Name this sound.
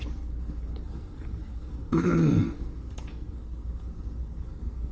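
throat clearing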